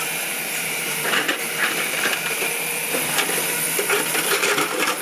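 Hyundai crawler excavator digging broken rock and soil: stones and gravel clatter and crunch against the bucket over the steady running of the engine and hydraulics.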